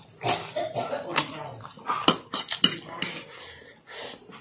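Close-up eating sounds of noodles being slurped and chewed, with irregular sharp clicks of a fork against a plate.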